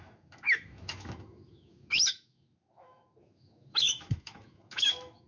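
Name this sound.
myna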